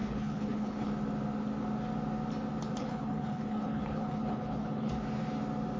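Steady low electrical hum with a handful of faint, scattered clicks from a computer mouse and keyboard in use: one at the start, a pair about three seconds in, then single ones a second and two seconds later.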